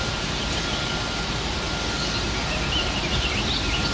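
Steady outdoor breeze noise, with faint high bird chirps scattered through it.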